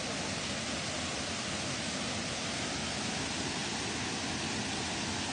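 Steady rush of a low, wide waterfall spilling over a rock ledge into a river.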